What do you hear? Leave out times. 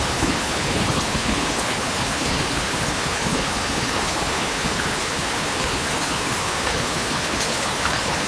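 Steady rain.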